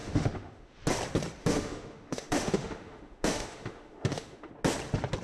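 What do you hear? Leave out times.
Consumer aerial fireworks launching and bursting, shot after shot.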